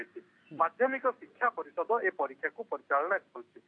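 A man talking over a telephone line, with a short pause about half a second in.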